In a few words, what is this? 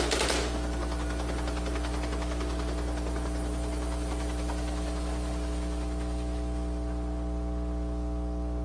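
gunshot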